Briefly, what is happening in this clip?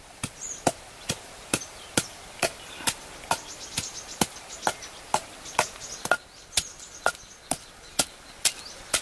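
Wooden pestle pounding a yellow spice paste in a wooden mortar. A few scattered light knocks come first.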